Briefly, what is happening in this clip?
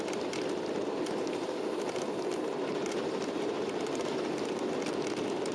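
Steady engine and road noise of a moving shuttle bus heard from inside the cabin, with light crackling ticks scattered throughout.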